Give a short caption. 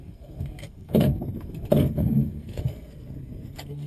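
A 1960 Willys Station Wagon's engine being restarted after stalling from carburetor trouble: a few short bursts of cranking.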